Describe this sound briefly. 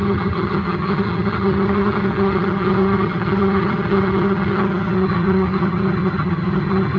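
DJI Phantom quadcopter's electric motors and balanced propellers buzzing steadily in flight, heard close through the GoPro mounted on it. The multi-tone drone shifts slightly in pitch now and then as the motors change speed.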